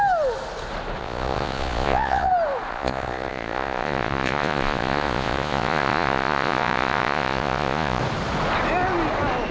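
Steady rush of wind and tyre noise on the onboard microphone as an electric go-kart drives at speed, with no engine note.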